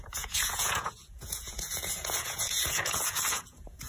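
Magazine pages being turned and handled: several papery swishes and rustles with small taps.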